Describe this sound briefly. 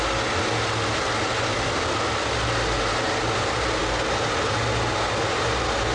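Car engine idling steadily on a rolling road, with a large dyno cooling fan blowing hard in front of it; the pitch stays level, with no revving.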